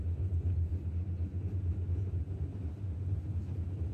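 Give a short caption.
Ride noise inside a moving 71-623-02 low-floor tram.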